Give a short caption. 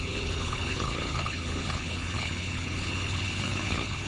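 Motorcycle engine running at a steady throttle with a low, even drone, as a bagger-style touring motorcycle is held up in a long wheelie.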